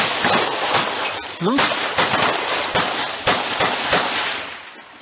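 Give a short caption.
Noisy combat sound of someone running through dry grass: rustling, jolting and heavy breathing on the microphone, broken by repeated sharp cracks of small-arms gunfire, with shouting.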